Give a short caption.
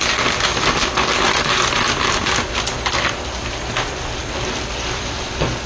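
Cauliflower rice tipped into a hot non-stick frying pan of stir-fry.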